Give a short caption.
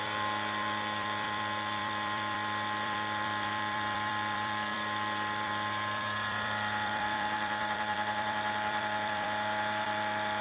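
Seco 335.25 disc milling cutter on a CNC machining center cutting C45 steel by circular interpolation: a loud, steady machining whine of several held tones over cutting noise.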